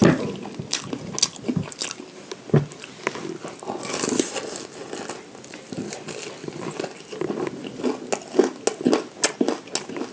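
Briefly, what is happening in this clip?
Eating sounds: biting and chewing a fried chicken leg piece, a steady run of short crunches and clicks of uneven loudness.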